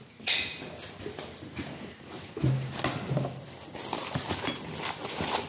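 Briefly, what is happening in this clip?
Handling noises.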